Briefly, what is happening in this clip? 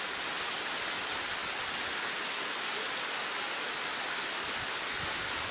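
Steady rush of a moorland stream pouring over the lip and down into a deep limestone pothole shaft, with a few soft low rumbles.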